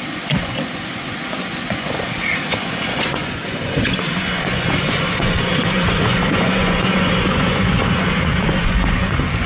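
Two sharp knocks less than a second apart as traction boards are set under the ProMaster van's wheel, then the van's engine idling, a steady low hum that grows louder from about three and a half seconds in.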